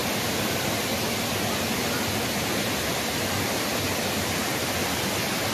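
Steady rush of water from small cascades spilling over rocks into a spring pool.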